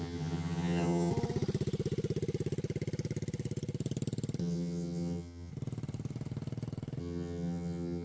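Small motorcycle engine idling close by with a fast, even putter, a little louder for a moment a second or two in as another motorcycle rides past.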